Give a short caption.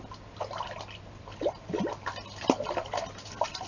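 Water dripping and splashing lightly in an ice-fishing hole as a just-caught cisco is handled at the water's edge.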